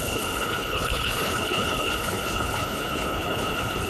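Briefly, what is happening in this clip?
New York City subway train pulling out along the platform.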